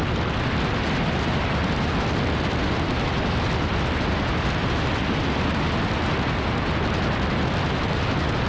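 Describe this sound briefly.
AutoGyro MTO Free gyroplane in flight: a loud, steady rush of wind buffeting the microphone over the engine and rotor noise.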